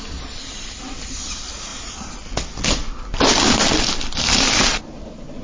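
Plastic shrink-wrap film being pulled off a laptop box: a couple of sharp crackles about two and a half seconds in, then loud crinkling for about a second and a half that stops suddenly.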